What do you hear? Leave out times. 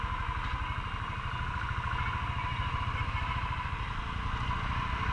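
Motorcycle engine running at low speed as the bike pulls away and rolls off, a steady fast low beat of engine pulses.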